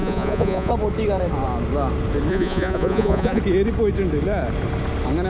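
A man talking over the steady low rumble of a moving motorcycle, with engine and wind noise on the rider's microphone.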